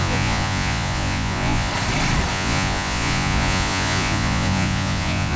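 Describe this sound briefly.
Suzuki Twin Peaks ATV engine running steadily under load as the machine wades through deep muddy water, mixed with the sloshing and churning of water and mud thrown up by its tyres.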